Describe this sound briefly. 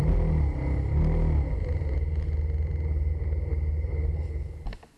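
Motorcycle engine running at a low idle, heard as a deep steady rumble through the rider's helmet camera.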